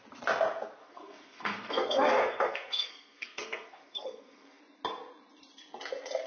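Knocks and clatter of a blender cup being taken off its base and handled on a wooden board. Near the end, thick fruit smoothie pours from the cup into a glass jar.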